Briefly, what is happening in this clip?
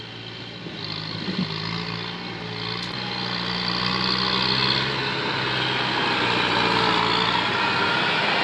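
Kubota tractor's diesel engine running steadily under load while pulling a disc plough through soil, with a slowly wavering whine over the engine note.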